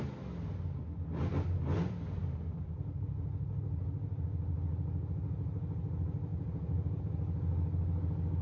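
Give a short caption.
Supercharged 383 cubic-inch V8 running on its first start, with no exhaust system built yet. It settles at a steady idle and is revved in short blips a few times, in three clusters.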